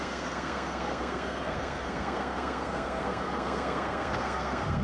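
Class 43 HST diesel power car running as the train rolls slowly through the station, a steady low hum with a louder low rumble near the end.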